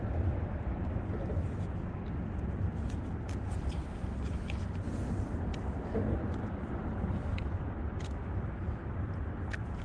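Steady low outdoor rumble, with scattered light clicks and taps as a plastic bait-loading tube and mesh bait wrap are handled.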